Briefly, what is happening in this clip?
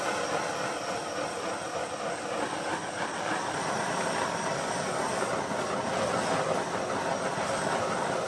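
Handheld butane torch on a gas canister burning with a steady rushing hiss as it flame-sears a sauce-coated octopus skewer.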